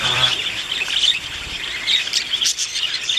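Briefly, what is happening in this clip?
A flock of budgerigars chattering and warbling continuously in fast, high chirps.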